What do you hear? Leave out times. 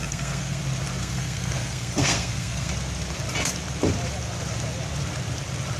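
Steady low hum of a stopped diesel train idling. A handful of sharp taps or knocks sound over it.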